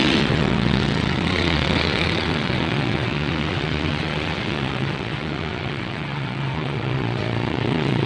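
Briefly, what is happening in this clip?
A large coach's diesel engine running as the bus moves off, a steady low drone.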